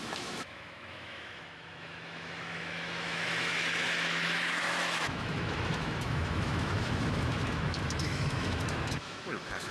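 A jet aircraft's engine noise swelling steadily louder for a few seconds over a steady hum, cut off abruptly. It is followed by the low, steady road rumble of a moving car heard from inside the cabin, with terminal ambience briefly at the start and the end.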